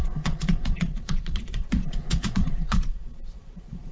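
Typing on a computer keyboard: a quick, irregular run of key clicks that stops a little after three seconds in.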